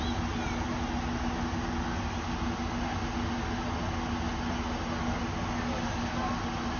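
A vehicle engine running steadily, a low even hum with no change in speed.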